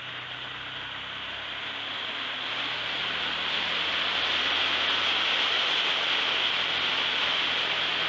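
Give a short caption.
A vehicle driving on the road: a steady rush of wind and road noise over a faint engine note that shifts in pitch.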